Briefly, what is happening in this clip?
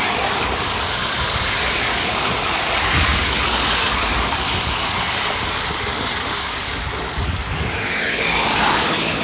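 Street traffic on a wet, slushy road: tyres hissing through water as cars go by.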